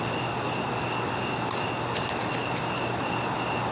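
Steady outdoor background hiss with a faint continuous high-pitched tone. A few faint sharp ticks fall in the middle, the first and loudest a little under two seconds in.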